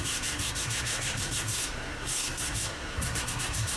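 Quick back-and-forth scrubbing on a quilted maple guitar top, about five strokes a second with two short breaks, working water-based stain down into the pores of the end grain.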